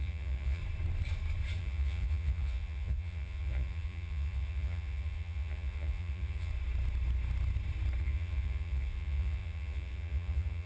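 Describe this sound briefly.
Onboard sound of a scale RC crawler driving over a dirt trail: a steady low rumble through the body-mounted camera.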